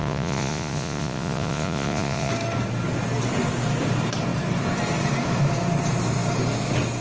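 Track laying machine running: a steady mechanical hum with a thin high whine over it and a few sharp metallic clanks, two close together near the end.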